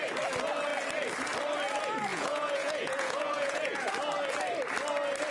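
Studio audience and panel applauding and laughing, with voices calling and whooping over the clapping.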